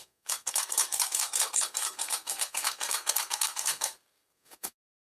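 Rapid, irregular clicking and tapping of hard plastic, several clicks a second, stopping about three and a half seconds in.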